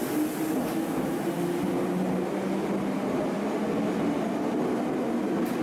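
Red Meitetsu electric train pulling out of an underground station platform, the cars passing with a steady running noise of wheels and motors.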